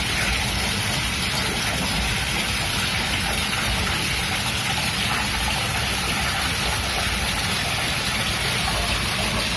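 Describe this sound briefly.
Steady patter of rain.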